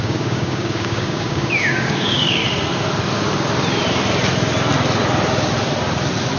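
Steady low hum of a distant motor vehicle's engine, with a few short, high sweeping calls a little over one and a half seconds in and once more a couple of seconds later.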